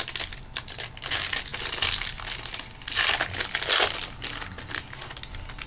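Foil wrapper of a trading-card pack being torn open and crinkled by hand, crackling throughout, with two louder rips about two and a half and three and a half seconds in.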